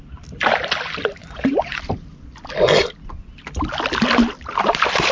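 Water splashing in several bursts as a large hooked catfish thrashes at the surface.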